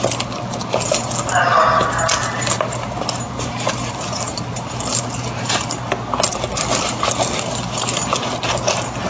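Fingers rubbing dish soap over the plastic lens of an SCBA face piece as it is turned over in the hands, with scattered small clicks and ticks of the mask being handled. A steady low hum runs underneath.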